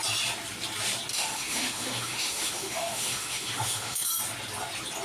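Kangkong sizzling steadily in a wok, with a metal spoon clinking and scraping against the pan a few times; the loudest clatter comes a little past three and a half seconds in.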